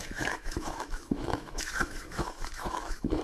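Close-up crunching of crushed ice being chewed: a dense, irregular run of crisp crunches, several a second.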